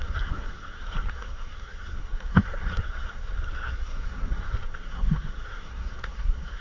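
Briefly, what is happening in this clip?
Sea water slapping against a kayak's hull, with a steady low rumble and occasional knocks.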